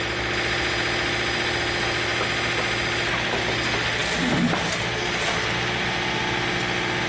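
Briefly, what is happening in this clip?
Backhoe loader's diesel engine idling steadily.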